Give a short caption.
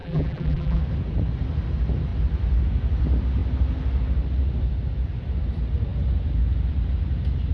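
Steady low rumble of a moving road vehicle, engine and road noise heard from on board.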